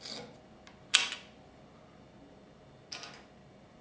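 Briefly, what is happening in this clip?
Lego plastic pieces being handled and fitted on a wooden tabletop: a scattering of short, sharp clicks and taps.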